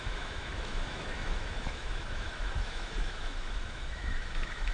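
Wind buffeting the microphone in a steady low rumble, over surf washing against rocky shoreline.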